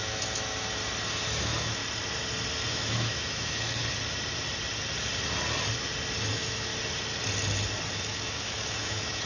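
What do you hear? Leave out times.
Wood lathe motor running steadily while a hand-held turning chisel cuts a spinning wooden spindle, scraping off shavings, with a few small ticks.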